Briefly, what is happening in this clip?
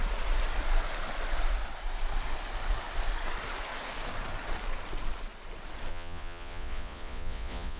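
Steady rush of a mountain river or stream's flowing water, with wind buffeting the microphone.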